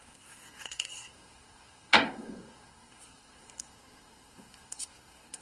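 Light metallic clinks and one sharper knock about two seconds in as the steel arbor shaft of a Ridgid R4511 table saw is worked free of its trunnion, then a few faint ticks.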